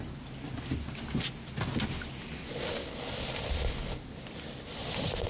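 Hands working through hair close to the microphone: soft rustling swishes, with two longer ones near the middle and at the end, and scattered small clicks.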